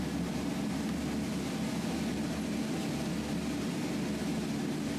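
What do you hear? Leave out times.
Propeller airliner's engines running at a steady drone, heard from inside the small cabin.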